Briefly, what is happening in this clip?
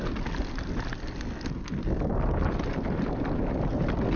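Mountain bike rolling fast down a dirt trail, its tyres running over the ground with a steady stream of small rattles and clicks from the bike, under steady wind noise on the action camera's microphone.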